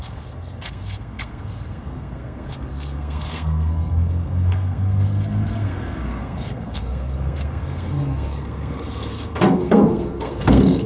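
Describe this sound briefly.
Birds chirping outdoors.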